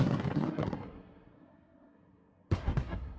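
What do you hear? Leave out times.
Aerial firework shells bursting overhead.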